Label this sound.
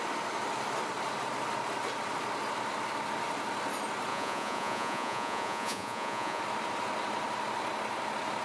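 fire engine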